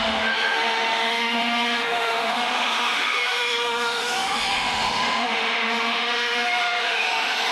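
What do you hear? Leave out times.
100cc two-stroke racing kart engines running at high revs on the track. Their pitch holds fairly steady, with small rises and falls.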